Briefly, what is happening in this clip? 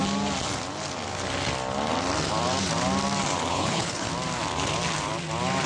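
Two two-stroke backpack brush cutters, a Stihl FR 480 and one with a Kawasaki TJ53 engine, running together. Their engine pitch rises and falls as the nylon line cuts through brambles and thorny scrub.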